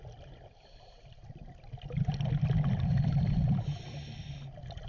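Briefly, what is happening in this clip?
Scuba diver breathing through a regulator underwater.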